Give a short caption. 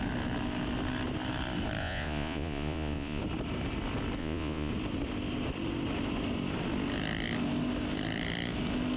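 Supermoto motorcycle engines running at road speed, the pitch shifting up and down with the throttle.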